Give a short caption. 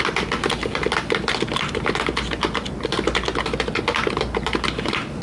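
Fast, continuous typing on an HHKB Pro 3 fitted with Cerakey ceramic keycaps, running on its Topre-style domes and coil springs: a steady stream of key clacks.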